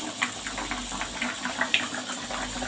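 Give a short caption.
Yellow chicken opor broth boiling in a wok, with irregular small bubbling pops over a steady low hum.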